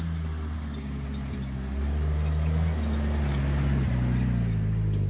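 Jeep Wrangler engine working under load as it climbs a muddy track and passes close by, its pitch stepping up and down as the throttle changes. It grows louder about one and a half seconds in and is loudest as it goes by, about three seconds in.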